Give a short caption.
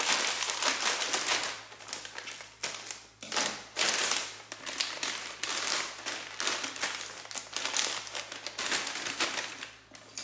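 Crinkling of a plastic pasta packet as it is handled and cut open with kitchen scissors, in irregular rustles.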